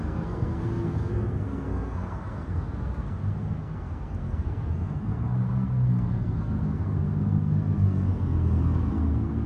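Road traffic: a motor vehicle's engine hum grows louder over the second half, over a steady low rumble.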